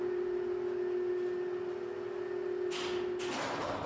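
A steady low hum, held on one pitch for about three and a half seconds, cut off as a loud whoosh sweeps through near the end.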